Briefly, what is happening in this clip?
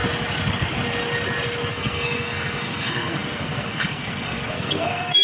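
Street traffic noise.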